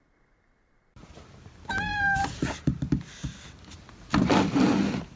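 A bicolor kitten inside a plastic pet carrier meows once, briefly, about one and a half seconds in. Rustling and bumping noises follow as the carrier is handled, the loudest about four and a half seconds in.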